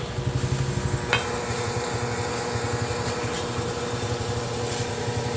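A small engine idling steadily with a fast low pulse, and one sharp metallic clink about a second in from a hand tool on the motorcycle's exhaust fittings.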